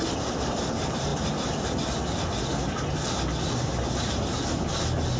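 Soft, steady rubbing of a cloth over a yew wood frame as sanding sealer is wiped on.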